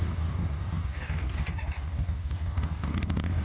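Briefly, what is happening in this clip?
Wheel Horse garden tractor engine running hard, its pitch rising and falling with throttle and load.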